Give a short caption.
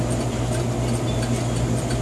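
Sessions electric clock running with a replacement phenolic gear: a steady motor hum with a fast, faint ticking from the movement.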